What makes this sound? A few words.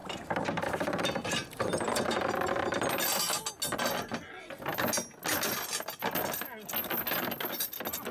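anchor chain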